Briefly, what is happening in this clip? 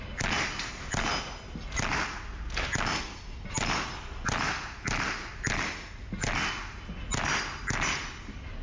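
Range shot-timer beep.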